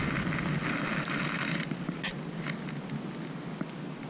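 Rustling handling noise with a few sharp clicks, the loudest a little over two seconds in; the rustle fades after about two seconds, leaving a low hiss.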